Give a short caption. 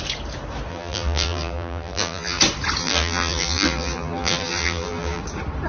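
A child's rubber boots splashing and stamping through shallow puddle water on paving.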